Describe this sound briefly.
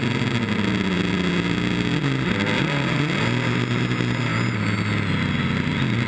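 Quadcopter's electric motors and propellers buzzing, heard up close from a camera on the craft. The pitch keeps rising and falling as the throttle changes.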